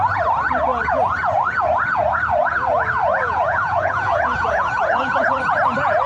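Several sirens yelping at once, their pitches sweeping quickly up and down a few times a second and overlapping.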